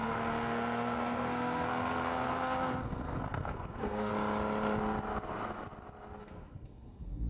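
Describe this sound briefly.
Porsche 911 (991) Carrera flat-six engine through a stainless steel performance exhaust with its valves open, heard from beside the tailpipes: it accelerates hard in three rising pulls, each ending in an upshift with a quick drop in pitch.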